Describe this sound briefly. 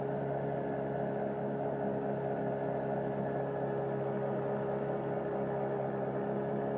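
Boat engine running steadily under way, a constant droning hum that holds the same pitch throughout.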